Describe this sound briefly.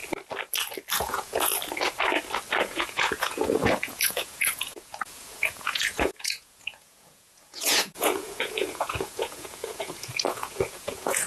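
Close-miked chewing of a mouthful of large steamed dumpling, full of small wet mouth clicks.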